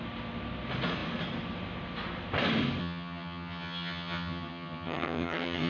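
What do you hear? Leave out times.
Loud metal clanks from steel-frame work on scaffolding.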